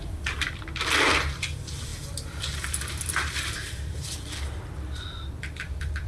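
A bag or package being handled: scattered light clicks and clinks with one louder rustle about a second in, over a low steady hum.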